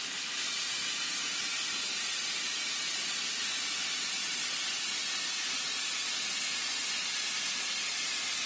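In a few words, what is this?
compressed air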